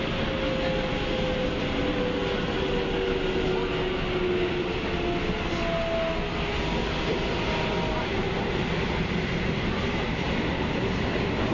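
Sendai Subway Namboku Line 1000 series train running, heard from inside the car: a steady loud rumble of wheels on rail and motor noise, with a motor whine that drops slowly in pitch over the first half.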